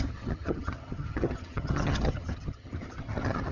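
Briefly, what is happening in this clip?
Mountain bike running down a rough, rocky trail: a constant clatter of knocks and thuds from the tyres and wheels hitting rocks, over a rough rolling noise.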